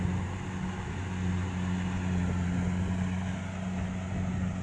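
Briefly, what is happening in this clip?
Rice combine harvester's engine running steadily, a constant low hum.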